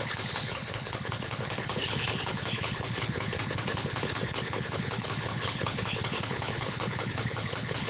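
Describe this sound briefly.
Handmade brass vacuum-operated model engine running steadily.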